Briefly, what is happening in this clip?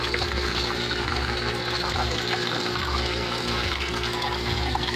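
Water running and trickling steadily into a goldfish pond, with a steady low hum underneath.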